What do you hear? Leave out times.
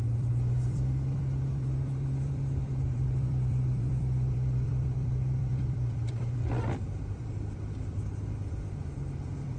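Steady low drone of a car's engine and tyres heard inside the cabin while driving on a snow-covered road.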